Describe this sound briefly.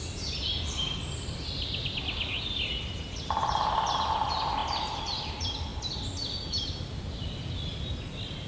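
Ambient field recording of many birds singing and chattering over a low, steady rumble.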